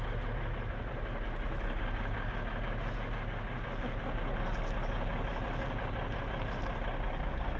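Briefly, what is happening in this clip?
1988 Kenworth K100E's Cummins Big Cam IV 400 diesel engine running steadily, a constant low drone.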